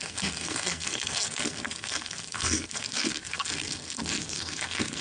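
Crisp roasted skin of a German pork hock (Schweinshaxe) crackling as it is cut with a knife and torn apart by hand: a dense run of sharp crackles, with a few louder crunches near the end.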